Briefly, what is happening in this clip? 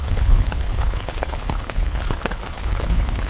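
Steady rain falling during a thunderstorm, with many sharp drop ticks throughout.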